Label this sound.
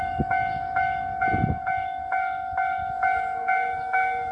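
crossing alarm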